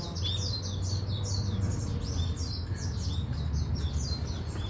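Small birds chirping, a rapid run of short high chirps each sliding downward, several a second, over a faint steady low hum.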